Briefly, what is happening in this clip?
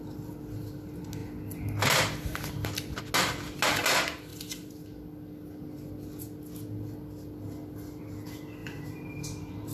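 Light clicks and taps of fluted metal cake moulds set down on a metal baking tray, with a pastry brush against a glass bowl, while mini cakes are glazed.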